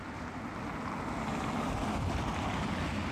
Sound effects > Vehicles
Recording of a car near a roundabout in Hervanta, Tampere, Finland. Recorded with an iPhone 14
automobile, outside, vehicle, car